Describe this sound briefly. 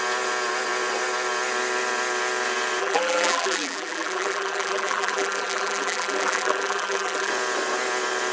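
Engine of a Norwood LumberPro portable band sawmill running at speed while the band blade cuts through a red pine log.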